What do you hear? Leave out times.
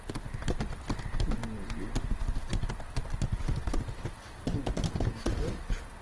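Computer keyboard typing.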